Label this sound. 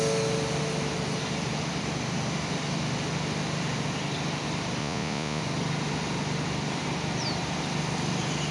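diesel train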